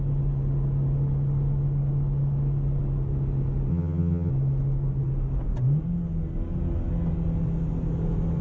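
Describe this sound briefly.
Car engine heard from inside the cabin, accelerating hard through the gears.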